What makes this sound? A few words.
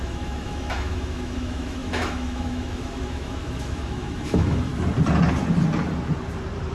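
sliding door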